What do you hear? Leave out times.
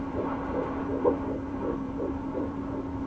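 Handheld fetal Doppler picking up an unborn baby's heartbeat.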